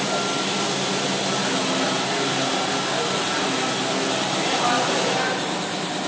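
Pneumatic orbital sander running steadily against a sheet-metal tabletop, a continuous airy hiss with the rasp of the pad on the metal. The highest part of the hiss drops off about five seconds in.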